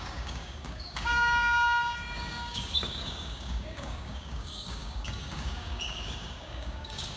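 Basketball game buzzer sounding once, one steady electric tone held for about a second, about one and a half seconds in, over a ball bouncing and voices on the court.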